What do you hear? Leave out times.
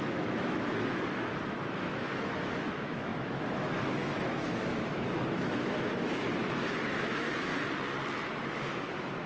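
Several motocross bikes racing, their engines revving hard and easing off so that the combined note keeps rising and falling.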